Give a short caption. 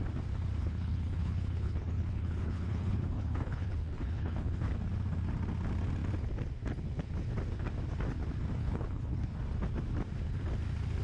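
Motorcycle engine running steadily at cruising speed, a low drone, under heavy wind noise on the microphone.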